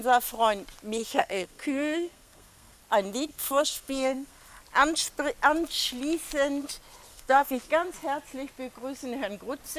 Altonaer Blutsonntag - Gedenktag Justizopfer Altonaer Blutsonntag, 01.08.2009. Teil 1
Rede von Andreas Grutzeck, Schatzmeister der CDU Fraktion & Präsident der Bezirksversammlung Hamburg Altona
Hamburg, 1 August